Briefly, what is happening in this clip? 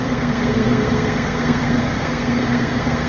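Steady mechanical hum of a running machine.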